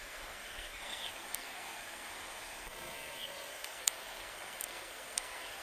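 Steady rush of a river under the open forest, with small birds chirping now and then. A sudden louder noise swells about two and a half seconds in and fades over about a second, and a single sharp click follows about a second later.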